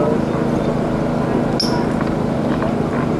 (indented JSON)
{
  "title": "Trakai, Lithuania, on a lake shore",
  "date": "2018-06-03 12:30:00",
  "latitude": "54.65",
  "longitude": "24.93",
  "altitude": "145",
  "timezone": "Europe/Vilnius"
}